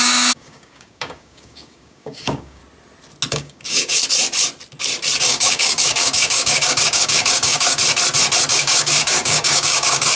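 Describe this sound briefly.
A handheld rotary tool runs steadily with a small wheel pressed against the steel comb plate of an old manual hair clipper, cleaning the metal; its whine dips and wavers a little under pressure.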